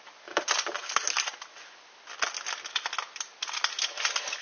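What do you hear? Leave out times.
Foil wrapper of a Pokémon trading-card booster pack crinkling and crackling as it is gripped and torn open with some effort.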